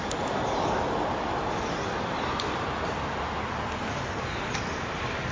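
Steady outdoor background noise: a continuous rumble and hiss, with a few faint high chirps and short clicks over it.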